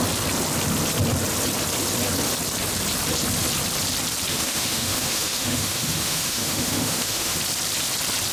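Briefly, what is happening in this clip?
Heavy rain pouring down steadily.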